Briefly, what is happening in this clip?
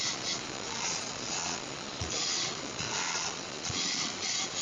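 Wooden rolling pin rolling wheat dough on a floured wooden board: a run of soft, rhythmic rubbing strokes, with a few short knocks.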